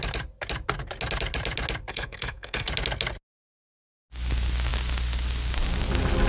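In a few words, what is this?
typewriter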